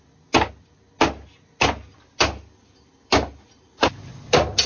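Meat cleaver chopping pork ribs on a wooden chopping board: about nine sharp, separate chops, roughly one every half second to second.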